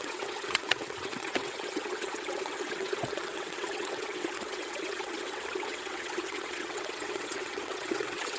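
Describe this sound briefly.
Small rocky stream trickling and splashing over stones, a steady running-water sound, with a few brief knocks.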